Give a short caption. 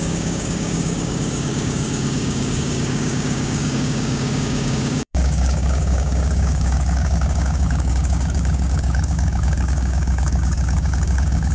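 Freshly built Mopar LA 360 small-block V8, with a Comp Cams 268XE cam and headers into short resonator pipes, running steadily at idle on an engine run stand.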